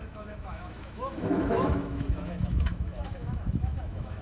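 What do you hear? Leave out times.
Several people talking and calling to one another.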